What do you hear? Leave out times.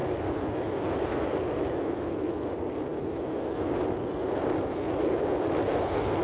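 Steady noise of a moving vehicle with wind on the microphone: an even rush with no distinct tone, unchanging throughout.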